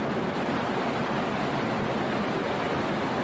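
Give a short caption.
Small waterfall cascading over boulders into a rocky pool: a steady, even rush of water.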